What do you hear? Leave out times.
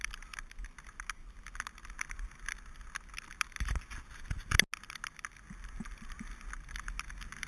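Mountain bike rolling fast over a wet track.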